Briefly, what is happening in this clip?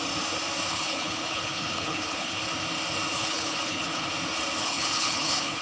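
Heavy diesel engine running steadily, a constant drone with a low hum.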